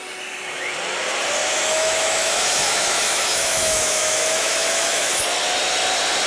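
Bosch GCM 12SDE sliding compound mitre saw running with its blade cutting a shallow trench (dado) into pine 2x4 timber. The noise gets louder about a second in and then holds steady.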